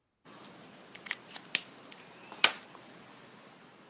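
A few sharp plastic clicks and taps, the loudest about two and a half seconds in, as a black fineliner pen is set down and a blue marker is picked up.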